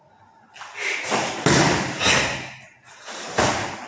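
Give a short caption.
Karate kata footwork and techniques: a run of quick thuds from bare feet stepping and stamping on foam mats, with the swish and snap of the karate uniform on each move.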